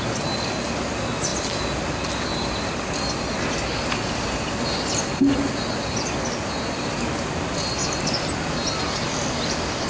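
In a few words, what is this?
ambience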